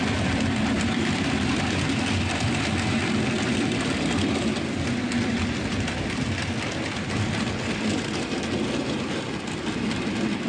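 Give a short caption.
Model railway diesel locomotive running along the track, its engine sound and the rumble of its wheels heard together.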